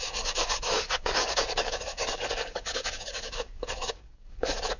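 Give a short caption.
Pencil graphite scratching and rubbing on drawing paper as it shades, a continuous scratchy sound broken by brief pauses where the pencil lifts.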